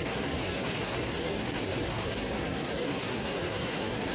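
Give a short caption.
Ocean surf breaking and washing onto a sandy beach, a steady rush of noise that rises and falls slowly.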